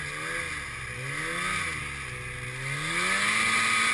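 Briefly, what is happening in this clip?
Snowmobile engine revving up and down with the throttle.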